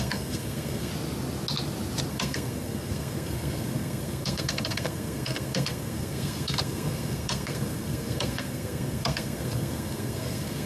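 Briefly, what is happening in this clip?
Computer keyboard being typed on in irregular, scattered keystrokes, over a steady low hum.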